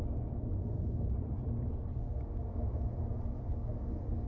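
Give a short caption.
A heavy vehicle crossing the bridge overhead, heard from beneath the deck.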